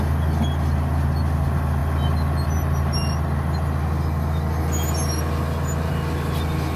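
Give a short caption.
LiuGong B160C crawler bulldozer's diesel engine running steadily under load while pushing rock fill, a deep even hum with scattered light clicks.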